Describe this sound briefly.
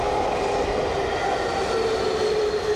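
Electric commuter train passing through the station.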